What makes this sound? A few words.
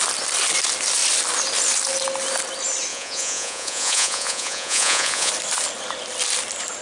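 footsteps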